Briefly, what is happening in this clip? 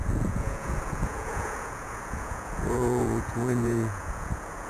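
Wind rushing over the microphone, with the faint whine of a small quadcopter's motors drifting in pitch.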